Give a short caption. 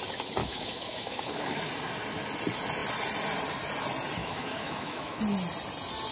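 Water running steadily from a handheld shower head into sudsy bathwater, with a few light knocks.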